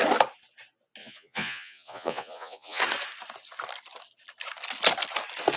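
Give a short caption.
Plastic shrink wrap being slit and peeled off a trading-card box: irregular crinkling and tearing of thin cellophane.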